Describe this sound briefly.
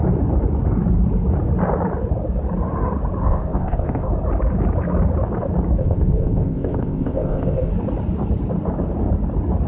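Wind rumbling on the microphone on the open top deck of a cruise ship under way: a steady low rumble.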